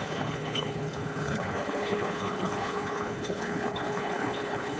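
Haas VF-3 vertical machining center running, a steady mechanical hum with a steady whine held through it and a few faint light ticks.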